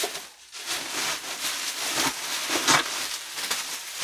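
Plastic bag of packing peanuts and a cardboard box being handled: irregular crinkling and rustling, with louder rustles about two and three seconds in.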